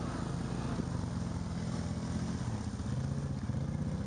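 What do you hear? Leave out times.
Quad ATV engine revving unevenly as it spins its wheels through boggy mud, the pitch rising and falling with the throttle.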